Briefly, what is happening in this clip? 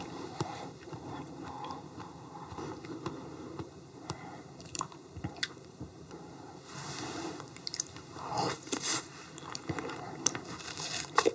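Close-miked chewing and biting on yellow stingray liver.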